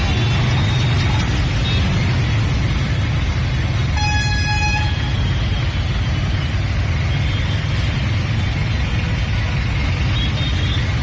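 Steady rush of churning floodwater mixed with road traffic, with a vehicle horn honking once for about a second near the middle.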